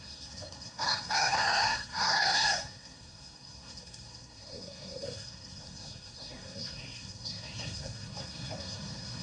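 A rooster crowing once, a single crow of about two seconds beginning about half a second in.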